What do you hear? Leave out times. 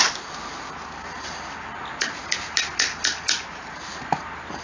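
Rusty steel pliers worked open and closed by hand, their jaws clicking shut.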